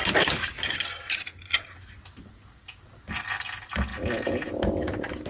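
Brake fluid and air being pushed out of the open clutch bleeder screw on a Ford Focus as the clutch pedal is pressed, during bleeding of the clutch hydraulic system after a master cylinder replacement. A few sharp clicks in the first second or so, then after a short pause a faint wet flowing sound.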